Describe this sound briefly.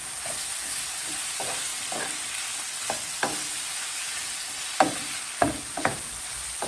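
Chicken, bell pepper, onion and green peas sizzling in a nonstick frying pan while a spatula stirs them.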